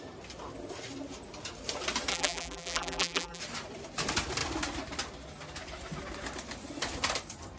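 Domestic pigeons cooing in a crowded loft, a continual low murmur, with many short clicks and rustles from birds and feet moving about.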